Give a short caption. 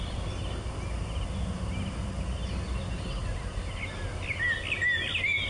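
Animal calls: short chirps repeating throughout over a steady low hum.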